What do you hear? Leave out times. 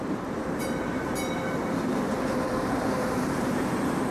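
Train running on rails.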